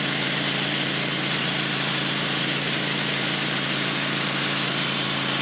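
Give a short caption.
Wood-Mizer portable bandsaw mill's engine running steadily while the band blade saws through a pine log.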